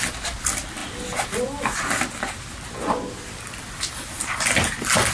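A few faint, brief vocal sounds from a toddler, and near the end several soft rustles and taps from a large rolled paper poster being handled.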